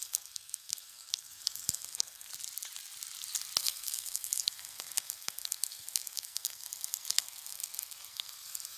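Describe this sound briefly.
Masala-coated eggs sizzling in oil on a flat metal griddle over a wood fire: a steady frying hiss dotted with many small crackles and pops.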